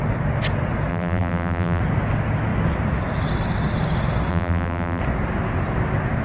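Steady low outdoor rumble under a small songbird's fast, even trill of about a second and a half near the middle, with a brief high chirp about half a second in.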